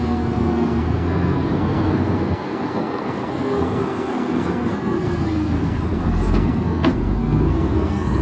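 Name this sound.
diesel engine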